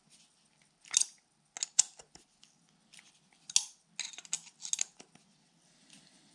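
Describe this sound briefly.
Hex screwdriver turning small screws into an RC crawler's beadlock wheel rim: faint, scattered clicks and scrapes as the driver tip engages and the screws are run in hand-tight.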